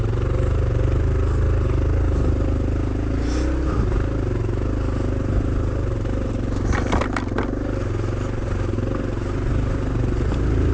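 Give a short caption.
Yamaha trail bike's single-cylinder four-stroke engine running at low speed along a rough lane, revs rising and falling, heard from the rider's helmet.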